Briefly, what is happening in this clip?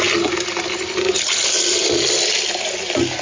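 A tap running into a bowl and down into a bucket of frothy water, splashing as the bowl of rye sourdough starter is rinsed out by hand, with scattered light knocks of the bowl being handled.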